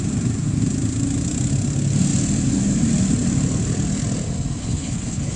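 A vehicle engine idling steadily.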